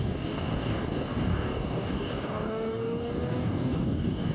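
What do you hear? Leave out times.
Triumph Street Triple RX's 675 cc inline-three engine under way.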